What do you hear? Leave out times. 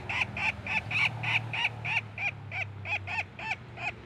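Red-backed flameback woodpecker calling.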